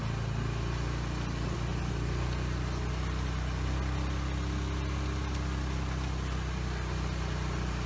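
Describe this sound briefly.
Small engine of an open vehicle running steadily.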